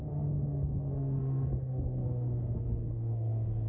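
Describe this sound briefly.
Motorcycle engine running under heavy wind rumble on the microphone while riding.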